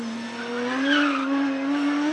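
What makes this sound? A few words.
race car engine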